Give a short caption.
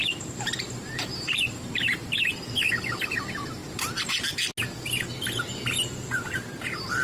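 Female budgerigar singing: a continuous rapid warble of chirps, clicks and short whistles, with a few sharper, louder notes.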